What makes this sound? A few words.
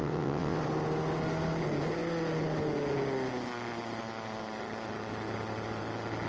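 race car engine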